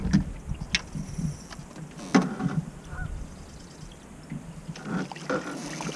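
Scattered knocks and clicks from a landing net and fishing gear in an aluminium boat while a hooked fish is brought alongside, with a few short pitched sounds among them.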